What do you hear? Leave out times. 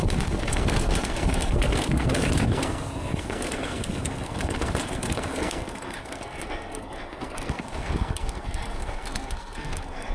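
Mountain bike riding down a rocky trail: tyres rumbling and crunching over rock, with frequent clicks and clattering knocks from the bike.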